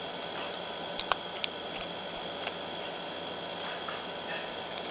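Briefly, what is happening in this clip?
Raccoon chewing dry dog food close to the microphone: scattered, irregular sharp crunches over a steady background hiss.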